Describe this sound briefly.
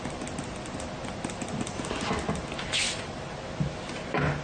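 Flour and cocoa powder sifted through a stainless-steel mesh sieve into a glass bowl.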